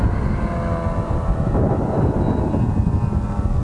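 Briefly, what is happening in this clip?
Nitro glow engine of a model airplane running at high revs, heard close up from on board.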